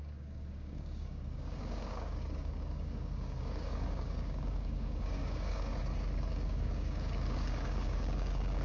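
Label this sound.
asphalt paver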